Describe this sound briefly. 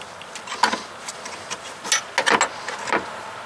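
Small metal tools clicking and clinking on a steel brake line while a bubble flare is formed in it, with a few short scrapes.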